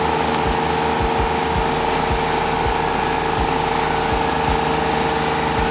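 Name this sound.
skid steer engine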